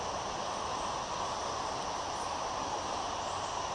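Steady rush of flowing river water over a shallow riffle.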